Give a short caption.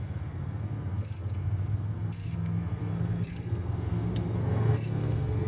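Hand ratchet turning the forcing screw of a Chrysler-style harmonic balancer puller.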